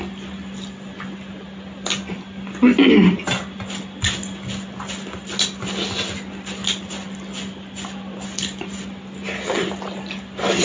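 A person eating rice by hand from a steel plate: fingers scraping and mixing rice on the metal, with chewing and mouth noises, the loudest a short mouth sound about three seconds in. A steady low hum runs underneath.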